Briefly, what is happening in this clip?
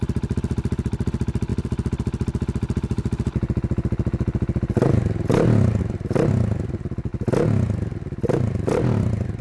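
KTM 690 SMC R single-cylinder engine, breathing through a Tekmo titanium header and Arrow titanium silencer, idles steadily.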